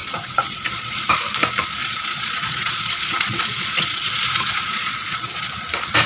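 Sliced onion and garlic sizzling in hot oil in a frying pan, stirred with a wooden spatula that scrapes and taps against the pan. A louder knock comes near the end.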